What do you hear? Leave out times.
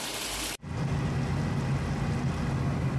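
Whole bata fish frying in hot oil in a metal kadai.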